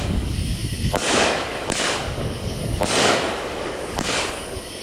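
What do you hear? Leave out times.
Winda Fireworks 'Cherry Bomber' 200-gram 10-shot cake firing.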